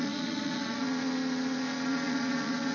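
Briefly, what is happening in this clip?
Multirotor drone's propellers and motors buzzing steadily as it flies, heard from its own onboard camera, with small shifts in pitch as it manoeuvres.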